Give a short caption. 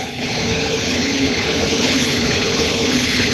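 Regional express of double-deck coaches hauled by a Class 146 electric locomotive approaching and passing close by.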